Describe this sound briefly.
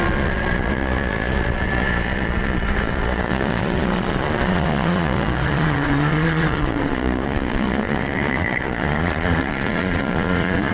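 Racing kart's Rotax Max 125cc two-stroke engine at race pace, heard onboard.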